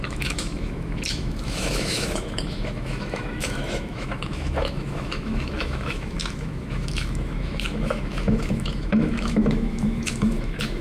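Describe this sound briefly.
Close-miked eating sounds: a person chewing and biting food.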